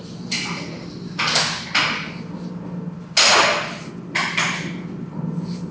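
Hands rubbing and gripping bare skin during a neck and shoulder massage: six short swishes, the loudest about three seconds in, over a steady low hum.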